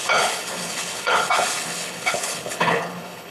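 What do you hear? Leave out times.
Metal clinks and scrapes of a stainless skillet and utensil as cooked eggs are tipped into a small pan on the stove, with light sizzling.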